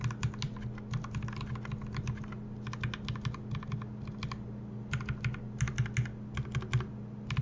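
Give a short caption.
Fast, steady typing on a Fox Lab Orange 75 mechanical keyboard: lubed and filmed vintage Cherry MX Black linear switches in an aluminium plate with dampening foam, under GMK keycaps. The sound is a dense run of key clacks over a steady low hum.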